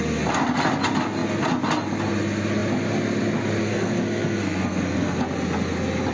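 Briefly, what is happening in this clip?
Tata Hitachi hydraulic excavator's diesel engine running under load, its pitch dipping and recovering again and again as the boom and bucket are worked. Scattered knocks and scrapes come from the bucket digging into stony soil.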